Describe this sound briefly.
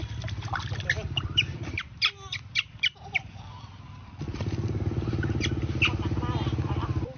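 Baby monkey giving rapid, short high-pitched squeaks while being held wet after its bath.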